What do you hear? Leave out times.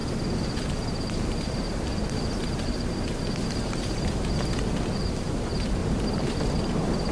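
Crickets chirping in a steady, high, pulsing trill over a low background hiss.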